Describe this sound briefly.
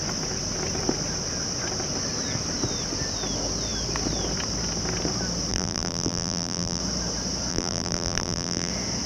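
Steady high-pitched chorus of insects such as crickets in the dusk bush.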